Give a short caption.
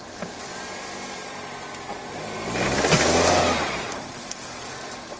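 A Toyota car engine strains against a tow load in four rising surges of revving, dropping back between pulls. Each surge brings a loud rush of vines and brush tearing as the tangled load drags through a honeysuckle thicket.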